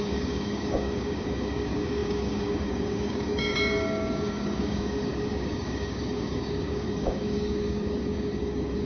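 Comac C919 airliner's CFM LEAP-1C turbofan engines running at taxi power: a steady rushing noise over a low, even hum. About three and a half seconds in, a brief higher ringing tone sounds, and there are two short clicks.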